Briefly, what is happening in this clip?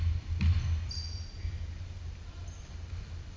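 Basketball bouncing on a hardwood gym floor during a pickup game: irregular thuds.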